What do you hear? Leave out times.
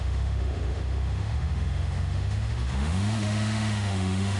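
Side-by-side UTV engine pulling through deep mud.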